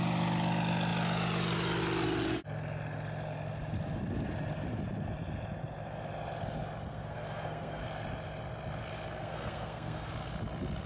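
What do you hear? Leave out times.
The engine and propeller of an ultralight Caudron G.III replica biplane, running steadily as the aircraft flies past. Its drone sweeps in pitch as the aircraft passes.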